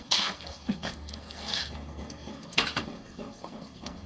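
A shovel scraping and turning a heap of wet concrete mixed by hand on the ground: about four wet, gritty scrapes roughly a second apart.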